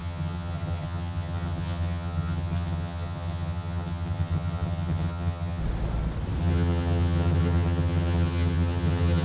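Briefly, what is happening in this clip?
Motor yacht cruising past with water rushing and wind on the microphone, and a faint beep repeating.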